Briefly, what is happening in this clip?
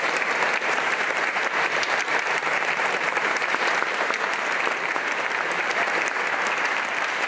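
Audience applauding steadily and without a break.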